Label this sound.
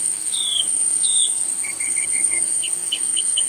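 hawk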